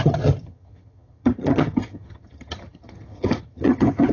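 Handling of a large plastic Brachiosaurus figure's parts: the neck piece rubbing and knocking against the hard plastic torso and its square socket as it is lined up, in three short bursts of rustling and clicks.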